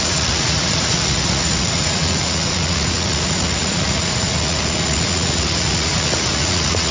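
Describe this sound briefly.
Steady forest background hiss with a thin, constant high-pitched insect drone.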